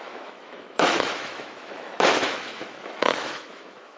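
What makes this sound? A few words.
firework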